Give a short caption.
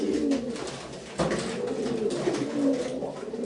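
A flock of domestic pigeons cooing, many calls overlapping without a break.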